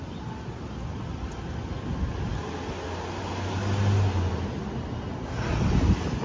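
Road traffic passing: an engine hum swells and fades about three and a half seconds in, and a louder vehicle passes near the end.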